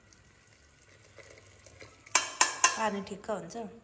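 Metal spoon and small steel cup stirring and clinking against an aluminium cooking pot of rice and meat. It is faint at first, then there are several sharp clinks from about two seconds in.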